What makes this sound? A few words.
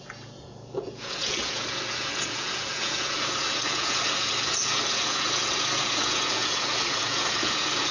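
water tap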